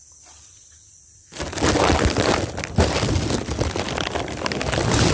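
Handling noise from the recording phone: after a faint start, its microphone is rubbed and knocked as it is picked up and moved, a loud, dense crackling rustle starting about a second in.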